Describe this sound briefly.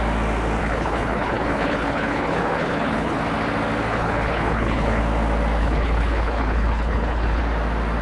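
Steady mechanical hum over a heavy low rumble, with a few held tones fading in and out.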